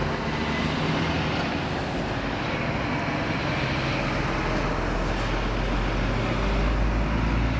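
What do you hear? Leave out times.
Scania K360 diesel engine of a double-decker coach running as the bus moves.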